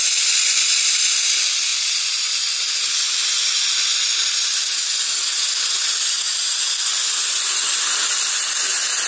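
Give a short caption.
Steady loud hiss of steam escaping from a 15-inch-gauge 4-6-2 steam locomotive, RHDR No. 10 Doctor Syn, its cylinder drain cocks blowing as it stands at the head of its train.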